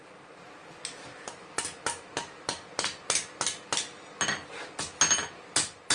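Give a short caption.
Hand hammer striking steel on an anvil, forging a knife blade.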